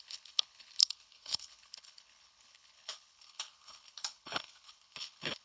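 Light, irregular clicks and taps of a screwdriver and its bits being handled in a plastic bit case, about a dozen in all, the loudest a little over a second in.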